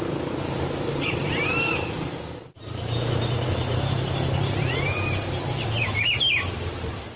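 Rufous-browed peppershrike (pitiguari) singing: two short phrases of arched, whistled notes over a low steady rumble.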